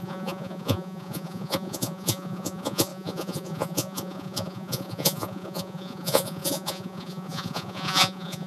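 Raw fish being picked out of a stainless steel colander and laid in an aluminium pot: scattered light clicks, knocks and rubs of fish against metal, with one longer scrape about eight seconds in, over a steady low hum.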